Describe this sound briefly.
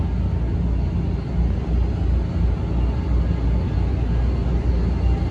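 Top Fuel dragster's supercharged nitromethane Hemi V8 running steadily during a warm-up, a loud, low, unbroken rumble.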